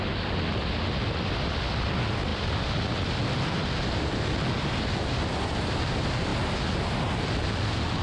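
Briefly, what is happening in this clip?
Loud, steady wind roar over a helmet-mounted action camera's microphone as a skier runs straight downhill at up to about 100 km/h.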